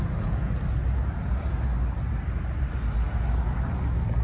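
Steady low rumble of motor vehicles and traffic.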